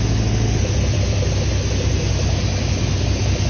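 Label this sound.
boat engine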